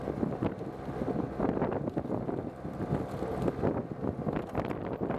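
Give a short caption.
Motorcycle engine running steadily while riding along a dirt road, with wind buffeting the microphone and scattered knocks and rattles from the bumps.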